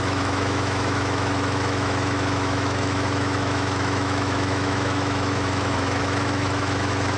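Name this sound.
lawn mower engine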